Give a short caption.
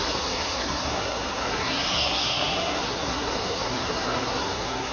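Woodland ambience: a steady rushing background noise.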